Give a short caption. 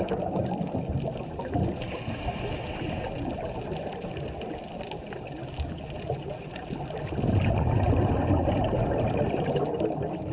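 A scuba diver breathing through a regulator underwater. There are two breaths.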